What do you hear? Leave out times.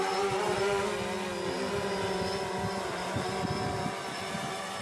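DJI Phantom 3 quadcopter's propellers buzzing steadily in flight.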